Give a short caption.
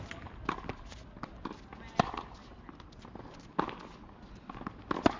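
Tennis balls being struck by rackets and bouncing on a hard court.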